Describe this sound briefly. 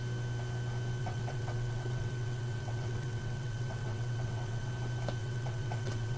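Steady low electrical hum with a faint thin high whine over it, and a few faint scattered ticks.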